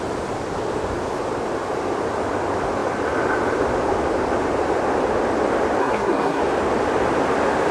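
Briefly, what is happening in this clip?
SM42 diesel locomotive approaching with a short passenger train: a steady rushing noise of the engine and wheels on the rails that grows gradually louder as it nears.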